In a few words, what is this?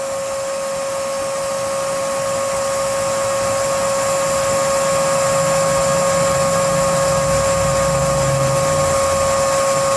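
vacuum cleaner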